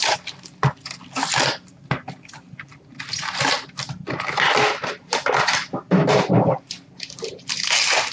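Cardboard hockey card box being opened and its foil-wrapped packs pulled out and handled: a run of short crinkling, rustling and scraping noises with a few light clicks.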